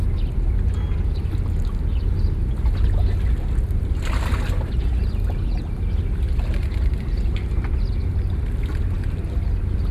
Kaohsiung City, Taiwan - Yacht
In the dock, Yacht, Birds singing